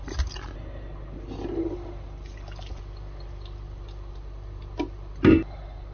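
Sliced onions and a thick blended puree tipped onto raw chicken pieces in a pan: soft wet plops and small clicks, with one sharp knock about five and a half seconds in.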